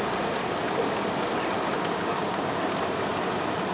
Soundscapes > Other
A short recording of a rain shower from a semi open window in my flat.